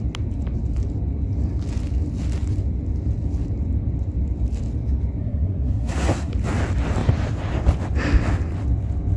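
Soft rustling and crinkling in a few short bursts, loudest from about five and a half to eight and a half seconds in, over a steady low rumble.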